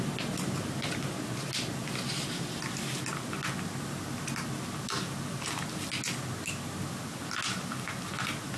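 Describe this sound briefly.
Small, irregular clicks and taps of a metal spudger prying around the edge of an iPod Touch, working its glass digitizer loose from its clips, over a faint low hum.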